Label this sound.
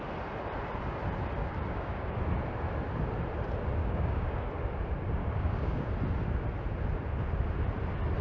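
jet engine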